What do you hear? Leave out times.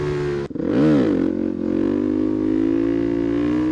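Suzuki DR-Z400 supermoto's single-cylinder engine under way, its revs climbing steadily as it pulls.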